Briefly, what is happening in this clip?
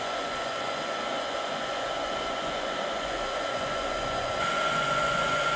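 Handheld hot-air heat gun blowing steadily.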